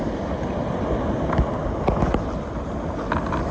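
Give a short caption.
Steady wind and sea-wave noise.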